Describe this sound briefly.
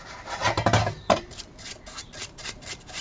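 Brush scrubbing the cylinder block and parts of a 1974 Briggs & Stratton 3 HP engine in a basin of cleaning liquid.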